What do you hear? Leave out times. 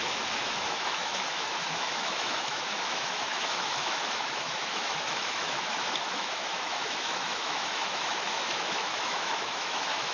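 Rocky stream rushing over boulders.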